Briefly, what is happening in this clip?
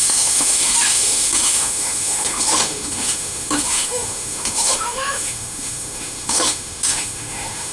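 Chopped green chillies frying in hot mustard oil in a metal kadhai, sizzling as a spatula stirs them, scraping and clicking against the pan.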